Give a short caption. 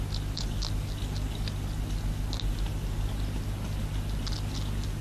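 Hedgehog crunching dry food pellets from a tray.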